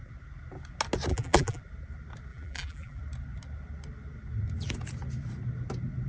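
Light clicks and taps of a card-stock scratch-off lottery ticket being handled in the fingers, a quick cluster about a second in and a few more near the middle, over a low steady rumble that gets louder about four and a half seconds in.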